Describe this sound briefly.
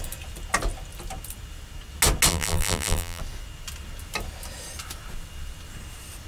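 Wooden spoon stirring a pan of curry and clacking against the saucepan.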